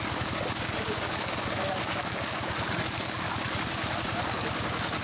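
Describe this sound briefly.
Water churning and splashing in a concrete tank crowded with hybrid magur catfish thrashing at the surface, over the steady hum of an engine running.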